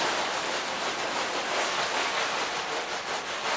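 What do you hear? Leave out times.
Wet grout sponge scrubbing over a textured flagstone floor in quick back-and-forth strokes, stopping briefly a few times: wiping grout residue off the stones after grouting.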